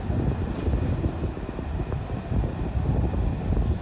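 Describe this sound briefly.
Ride noise of a moving passenger railway coach heard at an open compartment window: a steady rumble of wheels on the rails, with scattered light clicks from the track.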